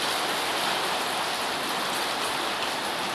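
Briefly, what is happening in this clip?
Rain and graupel pelting down in a gusting storm wind, a dense hiss that builds steadily louder.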